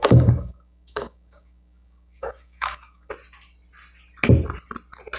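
Irregular plastic clicks, taps and crackles from hands handling a smartphone and a small yellow plastic phone holder, with sharper knocks about half a second in, about four and a half seconds in, and a cluster of them near the end.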